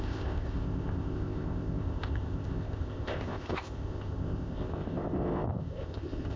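Wind buffeting the microphone over the steady hum of a boat's engine and the wash of open-ocean water along the hull. A few sharp splashes stand out about three and a half seconds in.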